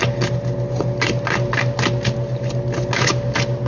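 A tarot deck being shuffled by hand: quick, irregular card clicks and slaps, a few a second, the loudest a little after three seconds in.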